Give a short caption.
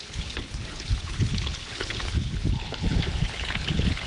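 Pork skins deep-frying in hot lard in a large aluminium pot: steady sizzling with many sharp crackling pops as the skins begin to burst open and puff.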